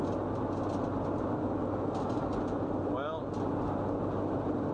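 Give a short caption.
Steady road and wind noise inside a moving car's closed cabin, with a low, even engine hum underneath.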